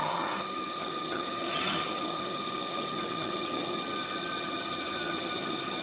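Optimum F100 TC CNC vertical mill's spindle running with a face-mill cutter taking a cut across a metal block held in a vise: a steady machining whine of several held tones over a gritty cutting noise. A strong tone in the whine drops away about half a second in.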